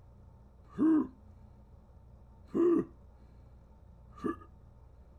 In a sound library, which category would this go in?
Sound effects > Human sounds and actions